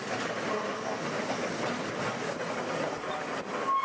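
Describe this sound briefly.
Manx Electric Railway open crossbench electric tramcars running side by side on double track: a steady clatter and rumble of wheels on rail joints with wind noise.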